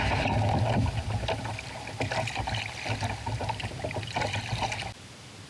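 Kayak paddle strokes splashing in the water, with irregular sharp knocks. The sound drops abruptly to a faint background about five seconds in.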